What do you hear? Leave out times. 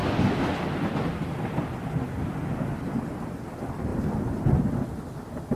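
Thunderclap with rain.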